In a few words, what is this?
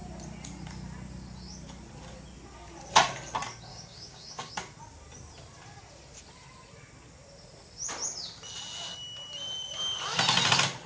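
cordless drill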